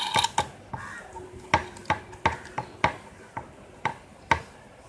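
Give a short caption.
Small metal hardware clicking and clinking as a nut is spun by hand onto a threaded steel bolt, with a light metallic ringing.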